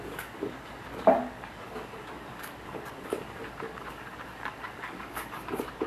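Guinea pig eating from a plastic bowl: faint, irregular small clicks and crunches of chewing, with one louder knock about half a second in.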